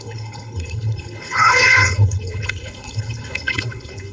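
Hands swishing and splashing in a plastic tub of water while grabbing small koi, with light drips and sloshes. About one and a half seconds in comes one short, high-pitched call that rises and falls in pitch.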